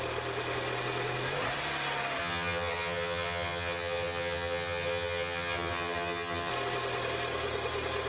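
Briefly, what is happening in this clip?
A Renault Megane's four-cylinder petrol engine, just fitted with new spark plugs and ignition coils, starts and idles steadily. The throttle is blipped a few times.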